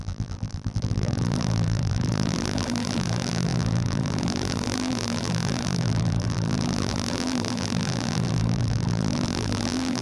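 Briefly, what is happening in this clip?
Honda Supra X125's single-cylinder four-stroke engine, heard at the exhaust muffler. It idles.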